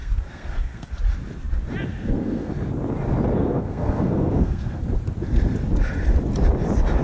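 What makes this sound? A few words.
wind noise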